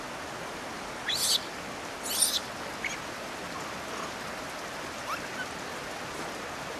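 Steady rush of flowing hot-spring water, with a few short high-pitched calls from Japanese macaques: two sharper squeals about one and two seconds in, then a few soft rising chirps.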